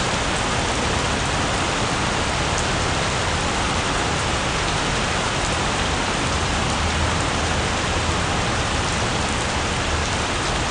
Ave, Ridgewood, NY, USA - Heavy Rain in Ridgewood
Heavyrain in Ridgewood, Queens.